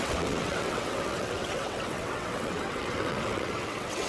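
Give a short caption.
Small Mediterranean waves breaking and washing up a sandy beach.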